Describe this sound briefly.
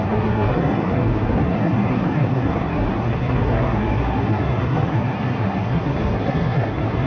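Passenger coaches rolling past on the rail with a steady, loud wheel-and-track rumble.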